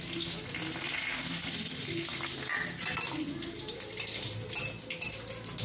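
Whole spices (dried red chilli, bay leaves and panch phoron) sizzling in hot oil in a wok as a tempering. The sizzle swells about a second in, then a spatula scrapes and clicks against the wok as the spices are stirred.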